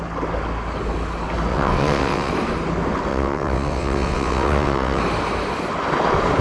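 Wind blowing over the microphone, a steady low rushing rumble.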